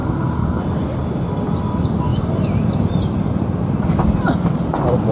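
A cricket bat striking the ball once: a single sharp crack about four and a half seconds in, over quiet outdoor background.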